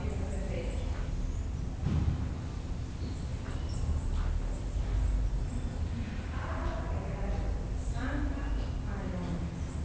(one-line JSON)
{"title": "Cl., Medellín, Antioquia, Colombia - Ambiente CPTV", "date": "2021-10-04 08:21:00", "description": "Ambiente grabado en el centro de producción de televisión de la Universidad de Medellín, durante el rodaje del cortometraje Aviones de Papel.\nSonido tónico: voces, pájaros cantando.\nSeñal sonora: objetos moviéndose.\nEquipo: Luis Miguel Cartagena Blandón, María Alejandra Flórez Espinosa, Maria Alejandra Giraldo Pareja, Santiago Madera Villegas, Mariantonia Mejía Restrepo.", "latitude": "6.23", "longitude": "-75.61", "altitude": "1579", "timezone": "America/Bogota"}